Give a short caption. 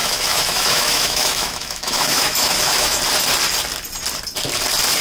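Plastic crinkling as a clear bag full of small sealed diamond-painting drill packets is handled, opened and tipped out, the packets rustling and clicking as they slide out.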